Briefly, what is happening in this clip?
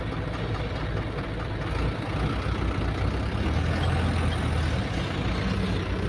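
Diesel engines of a Hitachi hydraulic excavator and a loaded dump truck running.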